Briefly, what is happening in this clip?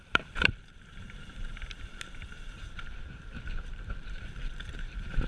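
A mountain bike ridden fast over a bumpy dirt trail: tyre noise and wind on the microphone, broken by frequent sharp knocks and rattles as the bike hits bumps and landings.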